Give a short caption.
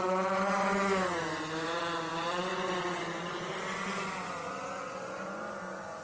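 Multirotor drone's motors and propellers whining in flight, the pitch wavering up and down with throttle.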